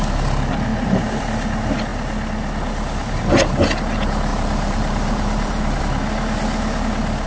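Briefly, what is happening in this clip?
JCB 3DX backhoe loader's diesel engine running steadily while the backhoe arm digs.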